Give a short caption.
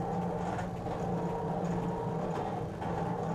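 Brother ScannCut cutting machine drawing with its draw pen: its motors whir steadily as the pen carriage and mat move.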